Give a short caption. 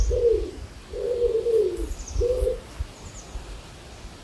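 A pigeon cooing.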